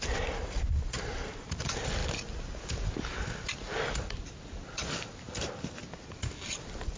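Ice axes and crampons striking hard snow: a string of sharp, short crunches and metallic clinks, roughly one a second, at the pace of climbing steps.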